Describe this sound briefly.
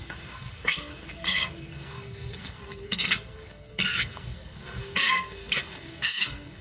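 Metal spatula scraping and tossing water spinach (morning glory) in a hot wok over a steady sizzle of frying, with seven or so sharp scrapes at irregular intervals.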